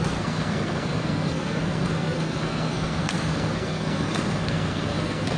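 Badminton rally: a few sharp racket strikes on the shuttlecock, unevenly spaced, over a steady hall hum and hiss, with a short squeak just before the end.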